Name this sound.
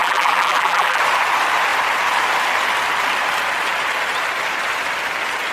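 applause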